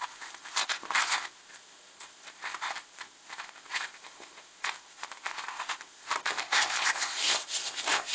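Scissors snipping through a paper template in short cuts, then paper crackling and rustling from about six seconds in as a fresh sheet is handled and pressed flat by hand.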